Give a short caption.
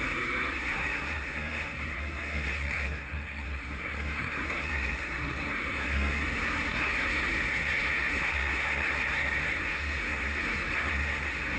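Suzuki DR-Z single-cylinder four-stroke motorcycle engine riding along with wind rushing over the camera.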